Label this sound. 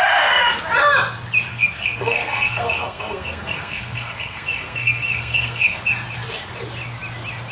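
rooster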